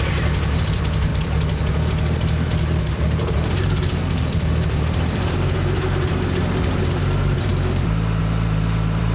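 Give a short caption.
Toyota 1JZ turbocharged straight-six starting: it catches abruptly and runs with a wavering, unsettled note.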